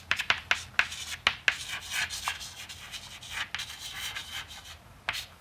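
Chalk writing on a chalkboard: a quiet run of short taps and scratches as letters are written, thick at first and thinning out, with one last tap near the end.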